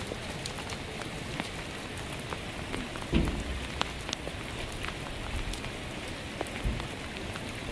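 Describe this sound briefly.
Steady heavy rain falling on a wet paved road.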